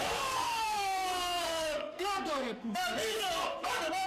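Several men yelling together in celebration of a goal: one long shout falling slowly in pitch over the first two seconds, then shorter overlapping shouts.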